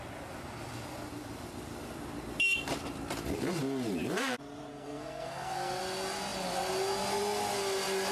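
Sport motorcycle engine revving hard in quick rises and falls about two and a half seconds in. After a sudden cut it settles into a steady high engine note that slowly rises and eases as the rider holds a wheelie.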